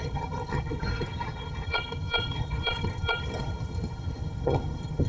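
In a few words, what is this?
metal detector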